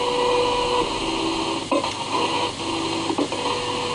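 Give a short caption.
Spirit box sweeping through radio stations.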